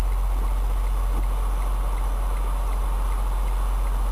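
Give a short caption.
Detroit DD15 diesel of a 2016 Freightliner Cascadia heard from inside the cab as a steady deep drone at low revs while the truck creeps along.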